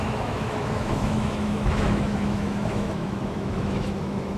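Steady engine hum at one low pitch under wind noise on the microphone, swelling slightly about two seconds in.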